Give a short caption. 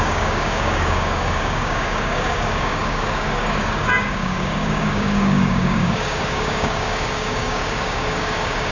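Steady vehicle noise in a bus yard, with indistinct background voices.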